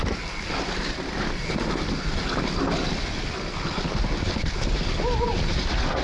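Mountain bike riding over a rocky trail: tyres and frame rattle with a run of knocks over the rocks, and wind buffets the microphone.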